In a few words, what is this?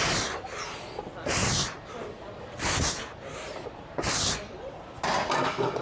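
breathing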